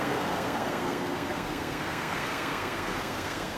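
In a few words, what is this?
road traffic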